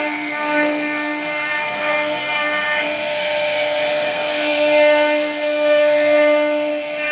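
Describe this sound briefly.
A 1325 CNC router's spindle whines steadily while its bit cuts grooves and scrollwork into a solid wood door panel.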